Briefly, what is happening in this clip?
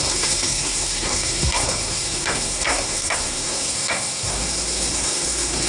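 Bacon, potatoes, and peppers and onions in bacon grease sizzling on a Blackstone flat-top griddle. Sharp clicks come now and then as metal tongs tap and scrape the steel while tossing the peppers and onions.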